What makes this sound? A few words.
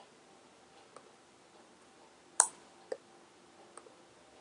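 computer clicks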